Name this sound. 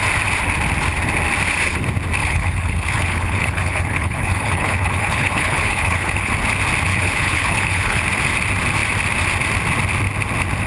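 wind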